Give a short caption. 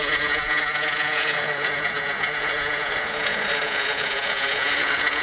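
Small reel on a homemade ice-fishing rod spinning freely as the weighted line pays out down the hole, a steady whirr.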